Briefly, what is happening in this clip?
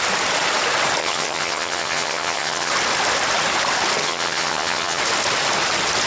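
Shallow floodwater running steadily over a road, a faint even rushing.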